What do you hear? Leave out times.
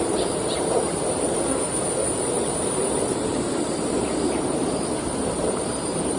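A steady high-pitched insect drone over low background noise.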